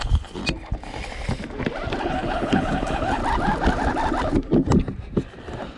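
Baitcasting reel being cranked: a fast, even whirr of the reel's gears for a few seconds, with sharp knocks and bumps from the rod being handled before and after it.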